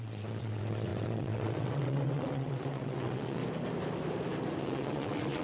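Piston engine of a propeller-driven aircraft running steadily, a low drone over rushing noise that grows a little louder over the first second.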